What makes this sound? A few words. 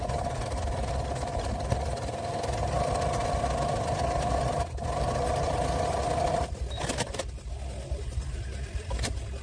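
sewing machine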